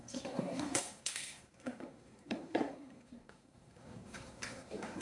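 Plastic toy dishes, teapot and cups clicking and clattering as they are handled and set down, with a louder clatter near the end.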